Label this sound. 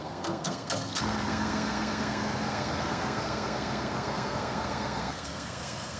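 crane engine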